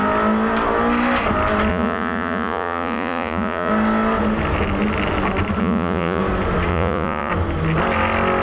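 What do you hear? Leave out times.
BMW M3 E30 Group A rally car's four-cylinder engine heard from inside the cabin, driven hard: the engine note climbs under full throttle and drops sharply at each gear change, over and over through the stage.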